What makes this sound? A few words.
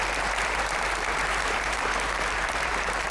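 applause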